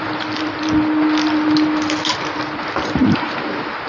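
Eating by hand: fingers working rice and fish on plates and chewing, with a few sharp clicks about two and three seconds in, over a faint steady hum.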